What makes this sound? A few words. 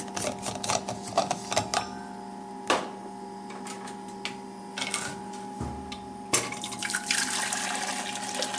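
pouring water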